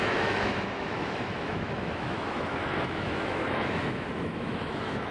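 Boeing 737-500's CFM56 jet engines running at low power, a loud steady rush and rumble without clear changes.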